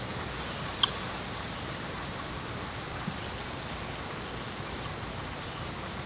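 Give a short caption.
Steady, high-pitched chorus of insects, unbroken throughout, with a few short bird chirps and a brief rapid trill.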